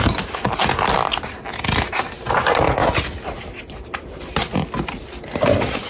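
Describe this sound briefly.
Pages of a picture book being turned and handled: paper rustling and flapping in several irregular bursts.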